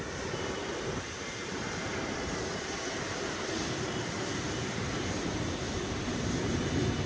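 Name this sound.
jet airliner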